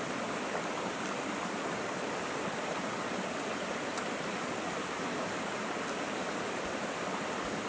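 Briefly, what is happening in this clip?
Shallow rocky stream flowing, a steady even rush of water that does not change.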